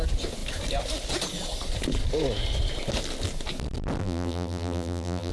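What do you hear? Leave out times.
Ski boat under way on a lake: its engine and the wind on the microphone make a steady low rumble.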